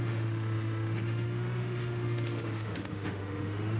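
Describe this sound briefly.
Snowmobile engine running steadily while towing a sled, its revs drifting up and down a little, with scattered knocks and rattles.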